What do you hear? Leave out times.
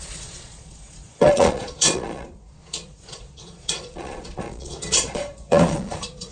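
Cast iron Dutch oven being set down and shifted on the steel top of a small wood-burning stove: a series of sharp metal clanks, some leaving a short ring, with the pot's wire bail handle clinking.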